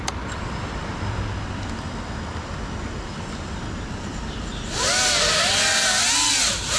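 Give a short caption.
Steady outdoor background noise.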